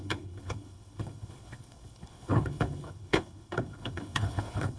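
Quarter-inch nut driver tightening the icemaker's metal mounting screws into the freezer wall: faint, irregular clicks and knocks.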